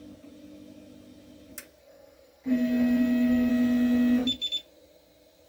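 Artillery Sidewinder X1 3D printer's stepper motors running: a faint steady whine, a sharp click about one and a half seconds in, then a loud steady whine for nearly two seconds as the bed travels forward. It ends in a short double beep from the printer's buzzer as the automatic bed-leveling run finishes.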